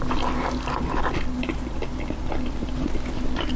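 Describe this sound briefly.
A person chewing and eating, with a metal fork clicking and scraping against a split bamboo-tube bowl in small irregular ticks.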